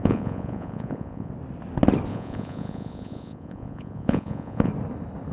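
Aerial firework shells bursting: about five sharp bangs spaced irregularly a second or two apart, with two close together near the end. The bang about one and a half seconds in trails off with a longer echo.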